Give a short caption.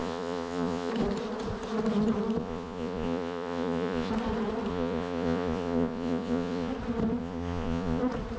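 Many honey bees flying around an opened hive, buzzing in a steady hum.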